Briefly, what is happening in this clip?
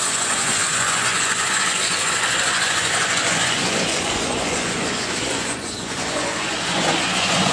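Model steam locomotive running on the track, its motor and gearing whirring with a ratchety mechanical clatter from the wheels and running gear.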